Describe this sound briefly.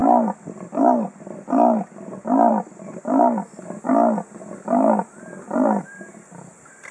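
Male leopard giving its sawing call.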